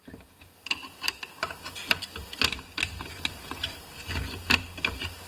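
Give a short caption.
Screwdriver tightening the carburetor screws on a Homelite XP 1020 chainsaw's chassis.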